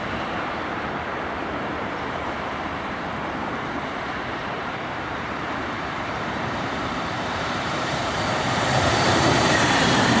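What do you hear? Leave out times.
JR Kyushu 883 series 'Sonic' electric limited express trains passing at speed, with rail and wheel noise carrying a few steady whining tones.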